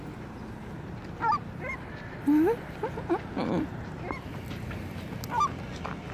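Birds calling: a string of short cries whose pitch slides up and down, the loudest about two seconds in, over a steady background rush.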